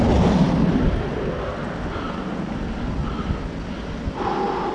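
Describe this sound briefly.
Wind rushing over the microphone of a bicycle-mounted camera while riding.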